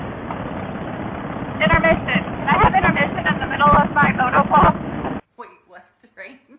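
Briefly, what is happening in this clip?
Harley-Davidson Softail Fat Boy V-twin running at highway speed, its engine drone mixed with steady wind rush on the camera microphone.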